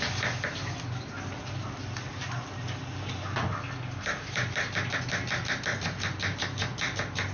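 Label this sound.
knife chopping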